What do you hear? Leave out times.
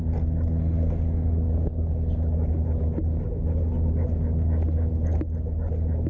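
A small motor running steadily with an even low-pitched drone, with a few light clicks or knocks over it.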